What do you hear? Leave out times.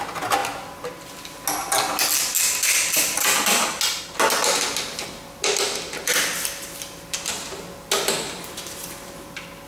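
Hand-tool work on an engine: a socket ratchet clicking in short runs and sheet-metal parts clinking and knocking as a heat shield is fitted and bolted down.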